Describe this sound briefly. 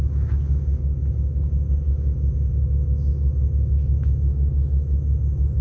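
Steady low rumble, with a few faint scattered ticks above it.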